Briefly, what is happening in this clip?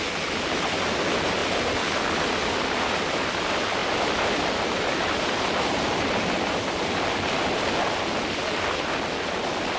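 Steady wind rush on the microphone mixed with the hiss of skis sliding and carving on groomed snow during a downhill run.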